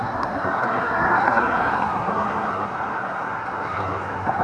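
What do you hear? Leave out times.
Steady rushing noise of road traffic on the highway, gently rising and falling, with a few small clicks.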